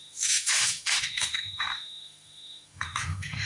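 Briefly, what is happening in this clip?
Glossy pages of a large hardcover photobook being turned by hand: a series of soft, irregular paper rustles and swishes.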